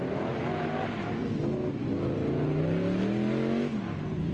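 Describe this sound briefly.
Rally-prepared hatchback race cars racing on dirt, their engines revving hard. The pitch climbs and drops again and again as they shift gears and lift off.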